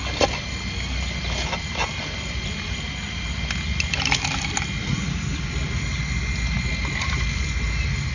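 Radio-controlled scale Caterpillar 349 excavator running with a steady motor whine while it digs, with pieces of shale clicking and clattering against the bucket a few times.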